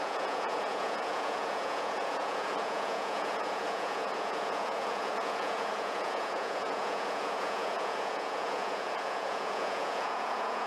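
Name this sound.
diesel engine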